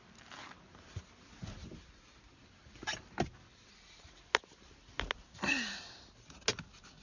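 Scattered clicks, knocks and rustles of handling inside a car's cabin, with no engine running, and a short hissing rustle with a falling tone about five and a half seconds in.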